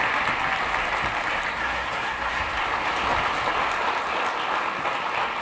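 Audience applauding in a theatre, the clapping slowly dying down.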